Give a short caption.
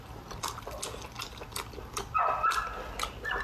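Wet eating sounds from drawing in and chewing boiled octopus tentacles: many sharp mouth clicks and smacks.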